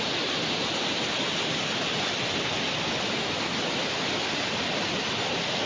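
Steady rushing of a mountain waterfall pouring into a rocky gorge, running high with spring snowmelt.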